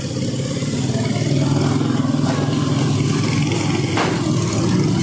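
Motor vehicle engine running steadily, growing a little louder over the first second or two, with a single knock about four seconds in.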